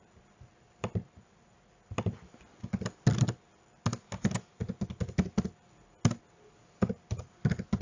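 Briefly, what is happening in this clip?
Typing on a computer keyboard in quick bursts of keystrokes.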